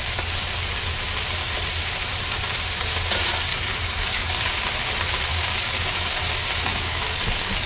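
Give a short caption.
Food frying in hot fat: a steady sizzle with a few faint crackles.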